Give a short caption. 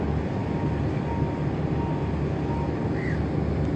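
Steady low rumble of a ship's engines and machinery, with a faint thin tone coming and going.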